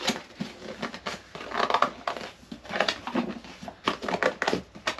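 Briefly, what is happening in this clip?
Cardboard packaging being handled: irregular scraping, rustling and knocking as an item is worked out of a tight-fitting white cardboard box.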